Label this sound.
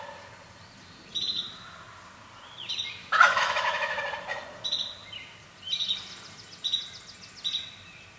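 wild turkey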